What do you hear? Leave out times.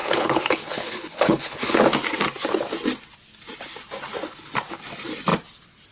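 Plastic single-serve coffee pods clicking and clattering as they are handled and set down one by one on a hard tabletop, in irregular clusters with short quiet gaps.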